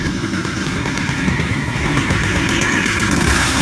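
A small engine running steadily and growing louder, then revving up and down several times near the end.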